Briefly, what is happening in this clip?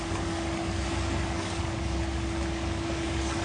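Steady outdoor rush of wind and water with a low rumble and a constant low hum running under it, as heard over open water near the platform and its escort boat.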